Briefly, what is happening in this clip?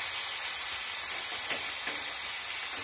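Ground meat frying in hot oil in a wide metal pan.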